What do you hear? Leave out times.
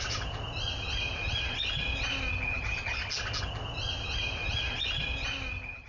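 Outdoor ambience of birds chirping.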